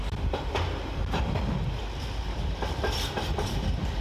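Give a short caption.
Container freight train's wagons rolling past close by: a steady rumble with repeated clacks of the wheels over the rail joints.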